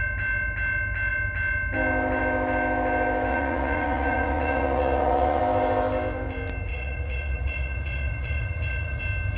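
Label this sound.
crossing bell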